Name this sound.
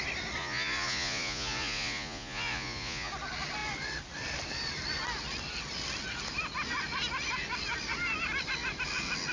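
bird colony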